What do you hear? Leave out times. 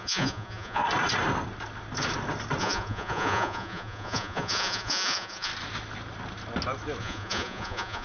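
A traffic management truck's engine running with a steady low hum.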